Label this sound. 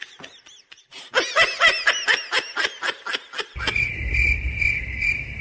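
cricket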